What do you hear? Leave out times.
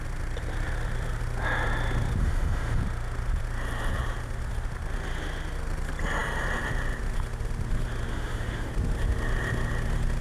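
Syma S033G coaxial RC helicopter's small electric motors and rotors whining, the pitch wavering up and down with the throttle.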